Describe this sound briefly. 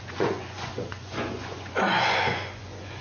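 A man breathing hard under the strain of close-grip barbell bench press reps.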